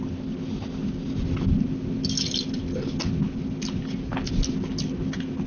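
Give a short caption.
Wine tasting in the mouth.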